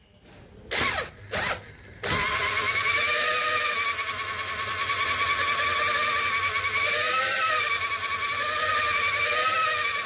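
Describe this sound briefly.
A power-driven stone cylinder hone spinning inside a Kirloskar diesel engine cylinder sleeve clamped in a vise, polishing the bore.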